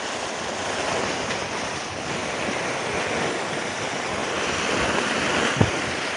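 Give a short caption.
Cross-country skis hissing over groomed corduroy snow at speed, mixed with wind on the microphone.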